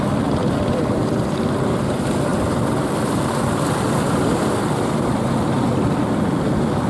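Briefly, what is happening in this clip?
Steady noise of rough surf and wind on the microphone, mixed with the engines of small outrigger fishing boats running through the waves.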